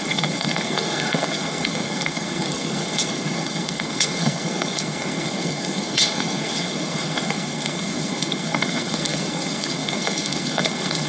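Small kindling fire of birch bark and dead spruce twigs catching, with scattered sharp crackles and pops over a low steady hiss; one much louder snap comes about halfway through.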